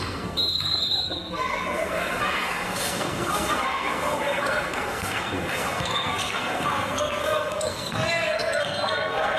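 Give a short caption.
Basketball game sounds in a gym.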